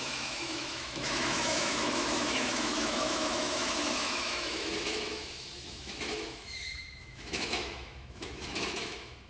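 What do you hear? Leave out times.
Commercial public-restroom toilet flushing.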